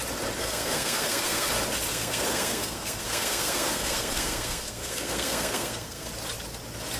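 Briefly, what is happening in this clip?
Rain pattering on a bedroom window, heard from inside, with a steady hiss and repeated brief swells.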